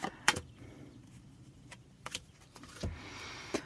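Laminated oracle cards drawn from the deck and laid on a table: a handful of short, sharp clicks and taps, with a dull tap about three seconds in and a soft slide near the end.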